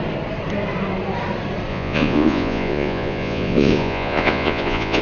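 Indistinct background voices, with a few light clicks or taps about three and a half to four and a half seconds in.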